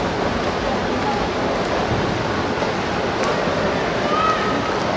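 Steady rushing noise of an indoor pool during a race: water churned by swimmers doing front crawl, blended with faint spectator voices in the echoing pool hall.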